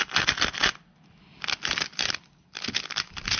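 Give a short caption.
MoYu RS3M 2020 magnetic 3x3 speedcube being turned at speed.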